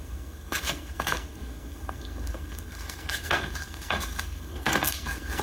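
Styrofoam takeout clamshell containers being opened and handled: a scatter of short, sharp creaks and clicks.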